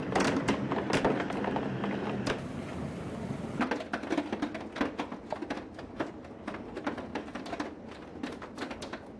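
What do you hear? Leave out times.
Hailstorm with heavy rain: a dense, irregular clatter of hailstones striking hard surfaces over the steady hiss of rain.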